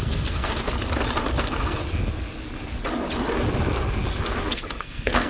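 Wind buffeting the camera microphone as a mountain bike rolls fast down a dirt trail, with tyre noise on the dirt and scattered clicks and rattles from the bike. Two brief lulls come about halfway and near the end.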